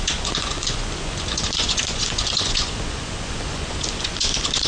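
Computer keyboard being typed on in short runs of keystrokes, with a pause of about a second near the middle.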